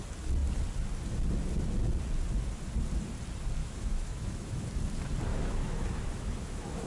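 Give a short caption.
Rain and thunder: a steady hiss of rain over a deep, heavy rumble.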